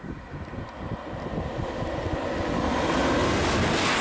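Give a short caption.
A double-deck TGV test train passing on a high-speed line.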